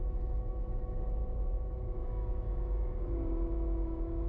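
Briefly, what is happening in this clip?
Cat 299D3 compact track loader's diesel engine and hydraulics working under load while digging.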